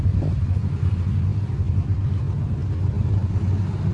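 A motor vehicle engine running at a steady, low rumble.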